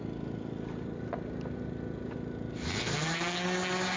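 A generator's engine runs with a steady hum, and there is a single click a little over a second in. Near the end a 5-inch random orbital sander starts up with a quickly rising whine, then settles into a steady whine and hiss as it sands old bottom paint off a fiberglass hull.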